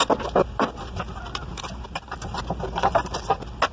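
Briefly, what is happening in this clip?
Scroll saw running, its reciprocating blade cutting a compound cut through a thick poplar block.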